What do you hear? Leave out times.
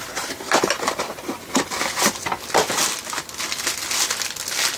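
A cardboard mystery blind box is opened by hand and the foil bag inside crinkled and torn.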